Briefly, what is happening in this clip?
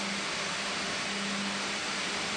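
Industrial tandem band saw and hydraulic log carriage running as the carriage carries a log through the saw. A steady machine hum with a dense hiss over it, unbroken throughout.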